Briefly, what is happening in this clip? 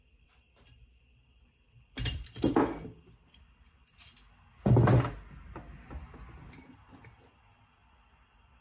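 Metal clanks and clicks of a C-frame valve spring compressor and valve parts while valves are removed from a 1973 Triumph Spitfire cylinder head: a series of separate knocks.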